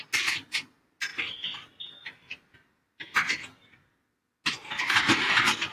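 Computer keyboard typing in quick runs of keystrokes, with dead-silent gaps between the runs.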